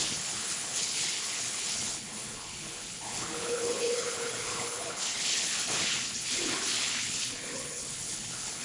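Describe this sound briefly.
Handheld bidet sprayer spraying water onto a tiled bathroom floor and toilet: a steady hiss that stops briefly a few times.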